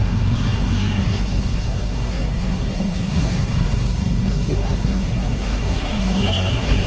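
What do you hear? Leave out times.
Steady rumble of road traffic with background voices, and brief horn toots a few times.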